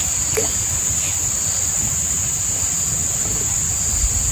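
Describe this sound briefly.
Insects droning steadily at a high pitch.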